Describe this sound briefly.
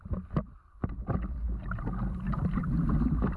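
Sea water slapping and sloshing against an action camera held at the waterline, with irregular splashes and a low rumble.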